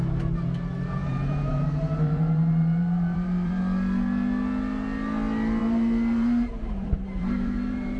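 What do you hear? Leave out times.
A motor running at changing speed.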